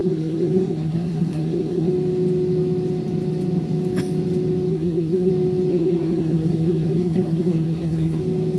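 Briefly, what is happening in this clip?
Airliner's jet engines at idle, heard from inside the cabin while the plane taxis: a steady hum with a constant droning tone over a low rush.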